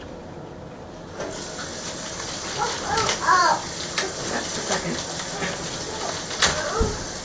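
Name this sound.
vocal calls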